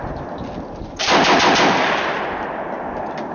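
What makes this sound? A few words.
rifle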